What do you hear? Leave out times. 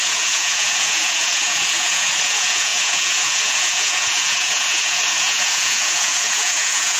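Marinated chicken pieces sizzling in a hot frying pan, searing on high heat: a steady, even hiss of fat and marinade frying.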